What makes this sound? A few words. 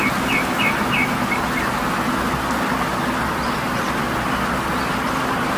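ambient noise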